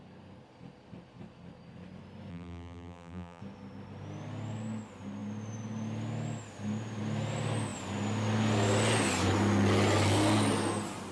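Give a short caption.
Diesel truck engine pulling under load, its pitch shifting in steps.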